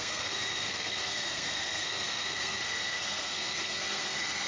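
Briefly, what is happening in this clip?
New Holland CR920 combine harvester running while harvesting wheat: a steady machinery noise with a constant high-pitched whine over a low hum.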